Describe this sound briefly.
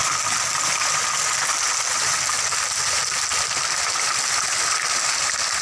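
Heavy typhoon rain falling steadily, a dense, even hiss that does not let up.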